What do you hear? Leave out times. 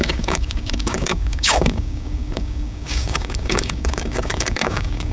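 Masking tape being pulled off the roll, torn and pressed down along the edges of a board: irregular sharp rips and scrapes.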